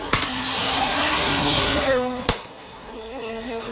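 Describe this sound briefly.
Rally cars accelerating hard down a tarmac stage one after another, each engine rising in pitch through a run of gear changes and swelling as it comes close.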